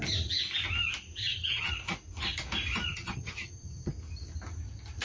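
A small bird chirping in a quick series of short rising-and-falling notes over the first few seconds, with scattered light clicks and a low steady hum underneath.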